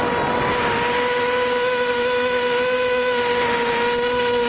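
Mini FPV quadcopter's brushless motors and propellers giving a steady whine at a nearly constant pitch, with wind rushing over the onboard camera's microphone.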